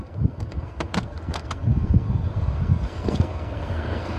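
Scattered clicks and light rattles of hands working an ATV's handlebar controls and rack, over low uneven rumble.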